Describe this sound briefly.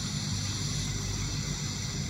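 A long draw on an H-legend 3 e-hookah pen with a water chamber.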